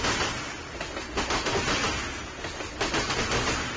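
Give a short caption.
Freight train wheels clattering over the track as loaded ethanol tank cars roll past.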